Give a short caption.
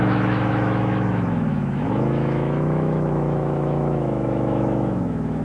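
Top Fuel hydroplane drag boat's blown nitromethane-fuelled engine running at low revs as the boat moves slowly on the water.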